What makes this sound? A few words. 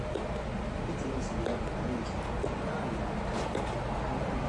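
boot handling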